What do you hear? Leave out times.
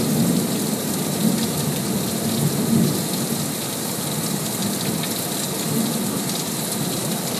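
Heavy rain pouring steadily in a thunderstorm.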